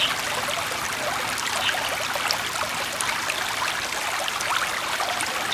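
Shallow stream running over stones: a steady, even rush of water, with a few faint high ticks now and then.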